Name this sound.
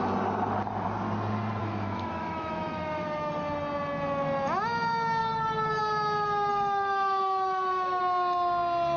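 fire engine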